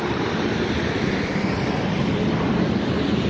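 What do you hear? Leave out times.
Wind buffeting the microphone, a steady low rumbling noise.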